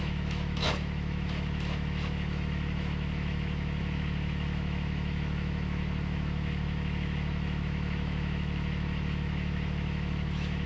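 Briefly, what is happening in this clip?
An engine running steadily at an even pitch, with a few short clicks and clatters.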